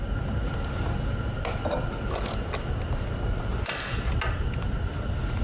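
Metal hand-tool clicks as a ratchet with a Torx T30 bit loosens a screw from a plastic valve cover: a few separate sharp clicks, the loudest a little past three and a half seconds in, over a low steady background rumble.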